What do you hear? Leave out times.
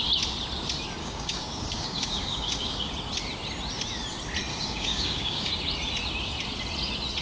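Songbirds chirping.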